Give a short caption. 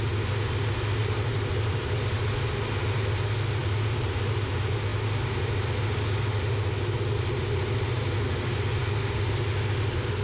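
Air Tractor 402B's Pratt & Whitney PT6A turboprop engine and propeller running steadily in flight, heard from inside the cockpit as a loud, unchanging low drone.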